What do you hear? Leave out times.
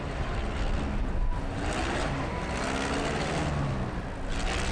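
Single-engine light plane's piston engine and propeller running throughout, with no gaps.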